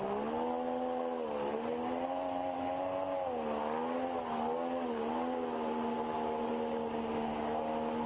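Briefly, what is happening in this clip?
50 hp two-stroke outboard motor with a water-jet drive pushing an inflatable boat upriver, running loud and continuous.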